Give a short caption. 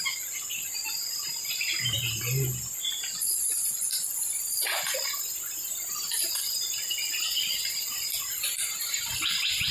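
Steady high-pitched insect chorus with scattered bird chirps.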